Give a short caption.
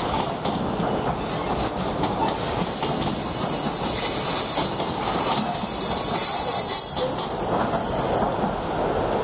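Freight train's container wagons rolling through a curve: a steady rumble with wheel clatter.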